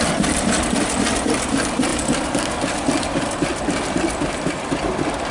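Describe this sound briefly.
Rapid hoofbeats of two trotters pulling sulkies at speed on a dirt track.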